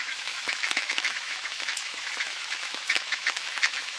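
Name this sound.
duck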